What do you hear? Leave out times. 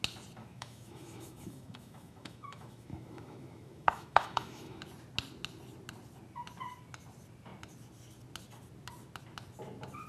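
Chalk writing on a blackboard.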